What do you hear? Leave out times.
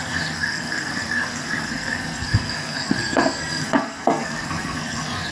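Sharp plastic clicks and taps from handling a handheld sound level meter.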